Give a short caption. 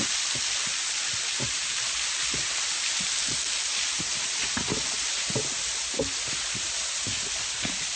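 Steady hiss of a thin waterfall's water falling over a rock overhang and splattering on the rocks below, with scattered light clicks of footsteps on rock.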